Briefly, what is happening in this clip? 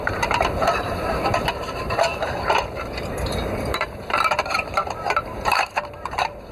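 Metal clinks, taps and scrapes from handling a small brass camping stove and fitting it into a folding steel cooker box, many short knocks in quick clusters.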